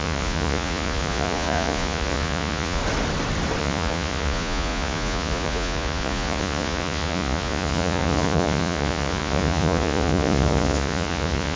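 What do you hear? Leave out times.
Steady, dense rain noise.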